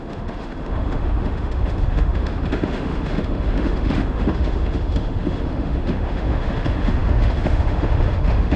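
Mountain bike rolling over a gravel path: tyres crunching on loose stones and the bike rattling with many small clicks, over a steady low rumble that grows louder about half a second in.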